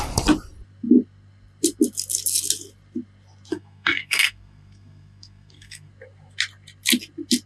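Plastic opening pick clicking and scraping along the edge of an iPhone 7's display as the adhesive-sealed screen is pried loose: scattered sharp clicks and short scrapes, with a pause of about two seconds near the middle.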